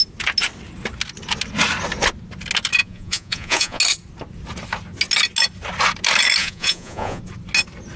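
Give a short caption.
Small metal hardware and hand tools clinking and jingling as they are handled, in irregular clusters of sharp clinks.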